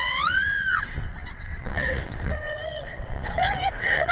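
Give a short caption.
Two riders screaming on a SlingShot catapult ride, about six long high screams one after another, with wind rumbling on the microphone underneath.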